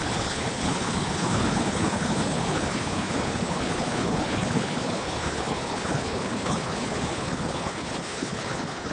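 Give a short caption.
Wooden canal taxi boat passing close by: its engine running and the water it churns washing along the canal.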